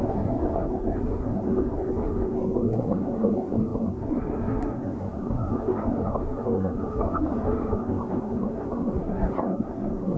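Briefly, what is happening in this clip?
Muffled underwater noise from a submerged camera: a steady low wash of water sound with scattered faint ticks and clicks.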